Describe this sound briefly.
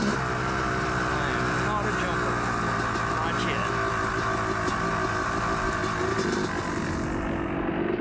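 A 250 cc two-stroke dirt bike engine under way, its pitch climbing and dropping again and again as the throttle is opened and closed and the gears change.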